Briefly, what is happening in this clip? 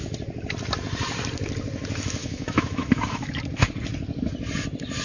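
A few sharp knocks and clinks as a plastic bowl and a tin can are handled in and around an aluminium cooking pot.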